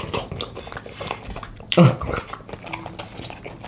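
A person chewing fried chicken with wet lip smacks and small mouth clicks, and one short grunt falling in pitch about two seconds in.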